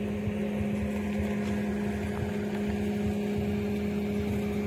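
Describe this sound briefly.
A motor running at constant speed: a steady, low, even hum that holds one pitch throughout.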